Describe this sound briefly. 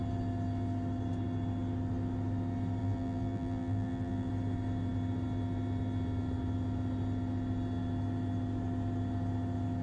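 Mi-8MTV-1 helicopter's twin turboshaft engines and rotor heard from inside the cabin: a loud, steady drone with a strong steady hum.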